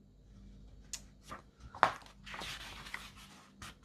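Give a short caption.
Pages of a paper booklet being turned and handled.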